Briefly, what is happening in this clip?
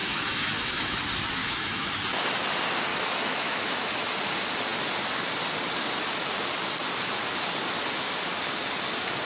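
Loud, steady rush of floodwater and heavy rain, from several separate recordings joined one after another, so the noise changes abruptly a few times.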